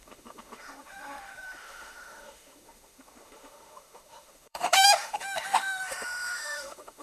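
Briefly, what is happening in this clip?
Chickens clucking.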